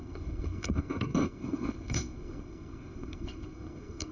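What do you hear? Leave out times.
Handling noise of a paper worksheet on a desk: scattered short scrapes and clicks.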